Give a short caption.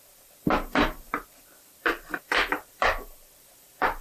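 Rusty metal parts of a disassembled hand-crank pencil sharpener being set down one at a time on a wooden workbench: about fifteen sharp knocks and clinks at irregular intervals, some ringing briefly.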